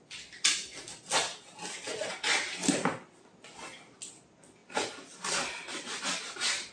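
A large knife slitting the packing tape on a cardboard box, then the cardboard being pulled open and rustling: a run of short, irregular scrapes.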